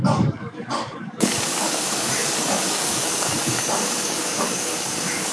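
Kachoris deep-frying in hot refined oil in a karahi: a steady sizzle that starts abruptly about a second in.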